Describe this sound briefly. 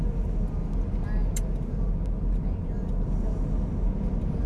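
Steady low road and engine noise heard inside a moving car's cabin, with faint voices now and then.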